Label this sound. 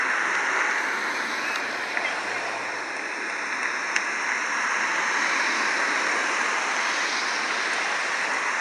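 jet aircraft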